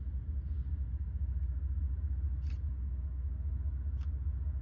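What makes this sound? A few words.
freight train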